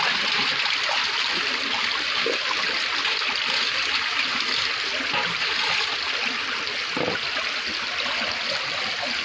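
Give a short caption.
Water streaming and spraying off the mesh of a raised bamboo-framed lift net (dharma jal) back into shallow floodwater.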